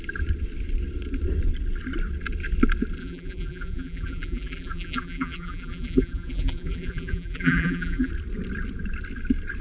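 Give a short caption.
Muffled water sounds from a camera held under the surface: sloshing and gurgling with a low rumble of moving water.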